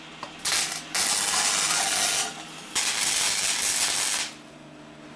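Electric arc welding on steel: three runs of crackling, hissing arc, the first short and the next two about a second and a half each, with brief pauses between, over a faint steady low hum.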